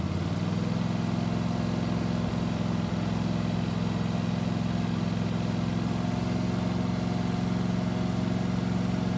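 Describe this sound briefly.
John Deere LA120 Automatic lawn tractor engine running steadily.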